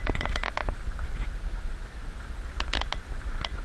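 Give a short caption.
Muffled low rumble of an off-road Jeep Wrangler crawling over a rough dirt trail, with irregular sharp knocks and clicks in quick clusters as the vehicle jolts over the bumps.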